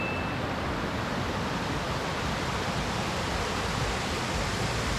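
Steady rushing of a mountain stream's rapids pouring over granite rocks. A short high tone sounds at the very start.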